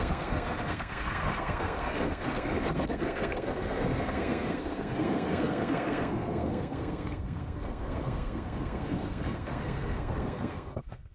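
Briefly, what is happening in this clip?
Snowboard sliding and scraping over firm, tracked-out snow during a run.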